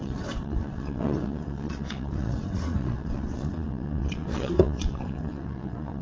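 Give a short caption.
A person eating a meal of rice, dal and fried pork: chewing with scattered small clicks and knocks from the plate.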